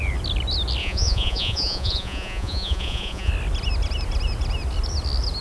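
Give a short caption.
Evening chorus of many songbirds: a dense mix of high chirps, whistles and trills.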